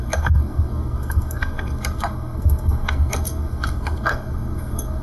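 Computer keyboard typing: irregular, scattered key clicks over a low steady hum.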